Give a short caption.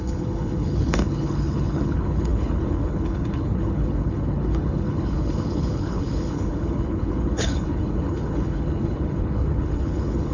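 Steady, loud cabin rumble of a Boeing 737 taxiing, heard from inside by a window seat: the jet engines at low taxi power and the wheels rolling over the taxiway, with a faint steady hum over the top and a couple of brief clicks.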